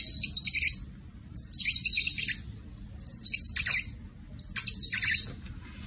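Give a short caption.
Copic alcohol marker nib rubbing across paper while colouring in.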